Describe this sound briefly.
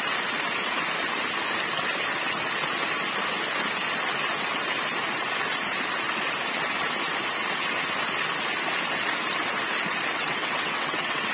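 A small waterfall pouring over a rock ledge and splashing into a shallow rocky stream: a steady, even rush of water.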